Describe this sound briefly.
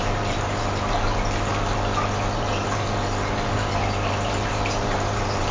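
Aquarium pump running steadily: a constant electrical hum with moving, trickling water.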